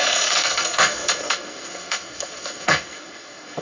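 Tarot cards being handled: a soft rustle of sliding cards, then a few sharp taps.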